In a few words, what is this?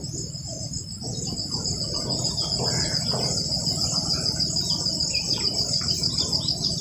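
insects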